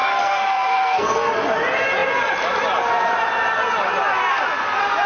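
Many voices shouting and calling out over one another in an indoor ice rink, as from spectators or players during a youth hockey game.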